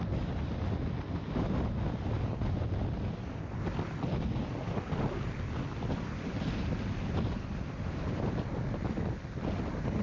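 Heavy wind buffeting on a helmet-mounted microphone at downhill skateboarding speed: a loud, steady, rough rush, heaviest in the low end, with no engine note.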